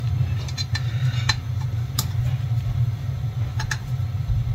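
Scattered light metallic clicks and ticks of a hand tool working the muffler fastenings on a chainsaw, over a steady low hum.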